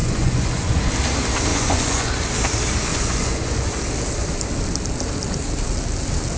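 Snowstorm wind gusting over the microphone: a steady low rumble under a noisy rush, with a brighter hissing swell about two seconds in.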